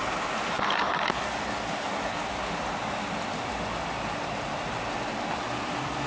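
Steady rushing noise of an automatic car wash running, its water spray mixed with road traffic. A brief cluster of sharp clicks comes about half a second in.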